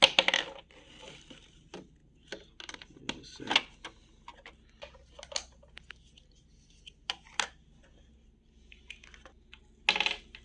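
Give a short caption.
Small plastic toy kitchen pieces clicking and clattering as they are handled and set down, in scattered sharp clicks.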